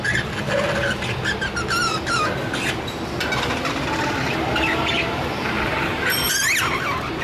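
Budgerigars chirping: short, scattered chirps and squeaks, the loudest a quick rising-and-falling chirp near the end.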